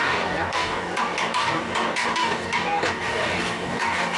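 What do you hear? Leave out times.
Metal ladle stirring and scraping a thick onion-tomato masala in a large cooking pot as it is sautéed, with frequent knocks and clanks of metal on metal. A steady low hum runs underneath.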